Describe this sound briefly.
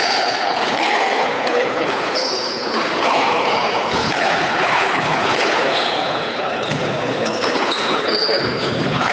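A squash rally on a wooden court: the ball cracks off the racquets and walls again and again, and shoes squeak briefly on the floor, all echoing in the hall. Voices talk underneath.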